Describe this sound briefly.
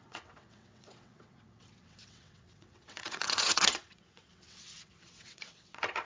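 Wild Unknown Archetypes oracle deck (Kim Krans) being shuffled by hand.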